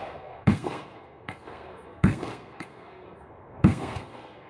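Three gunshots about a second and a half apart, each with a short ringing tail, and a few fainter pops between them.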